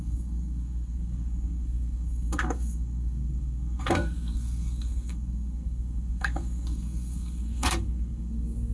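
Kyocera DA-310CX CD player's disc tray mechanism cycling open and then closed: four short clicks and clunks about two seconds apart, the loudest around three and a half seconds in, over a steady low hum.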